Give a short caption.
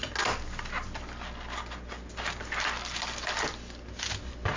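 Trading card pack wrappers being torn open and crinkled by hand.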